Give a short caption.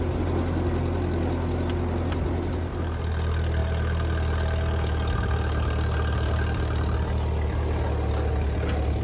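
Tractor engines running steadily as the tractors drive, first a front-loader tractor.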